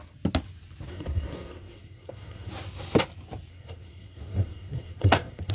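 Handling noise from a phone being moved about: a low rubbing rumble with a few sharp knocks and bumps, the loudest about two and a half seconds in and about four and a half seconds in.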